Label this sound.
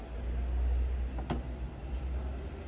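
wind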